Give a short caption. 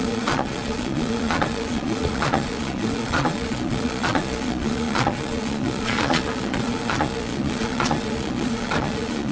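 Canon inkjet printer printing a page.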